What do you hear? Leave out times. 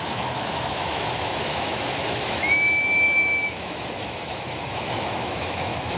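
Miniature ride-on train running past across a steel girder bridge, its noise swelling as it comes close.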